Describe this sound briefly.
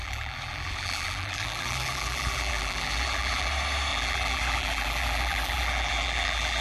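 New Holland TT4.75 tractor's diesel engine working under load as it pulls a plough through the soil.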